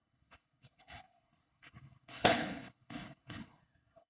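Baseball bat hitting a weighted training ball (a Precision Impact slug) off a batting tee. A few faint clicks come first. The hit is one sharp, loud knock about halfway through, followed by two shorter knocks.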